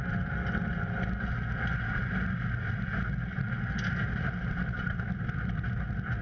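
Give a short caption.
Subaru rally car's engine running steadily under way, heard from inside the stripped, roll-caged cabin.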